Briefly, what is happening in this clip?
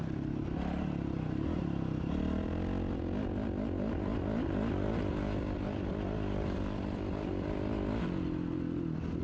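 Dirt bike engine running under changing throttle, its pitch rising and falling.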